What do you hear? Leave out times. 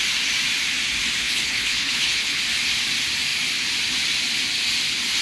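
A huge flock of small birds calling all at once as it swirls overhead, so many voices that they blend into one steady, high hiss.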